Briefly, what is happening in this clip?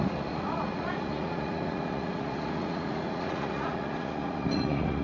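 Alexander Dennis Enviro200 single-deck bus heard from inside the saloon, its diesel engine driven hard with a steady drone.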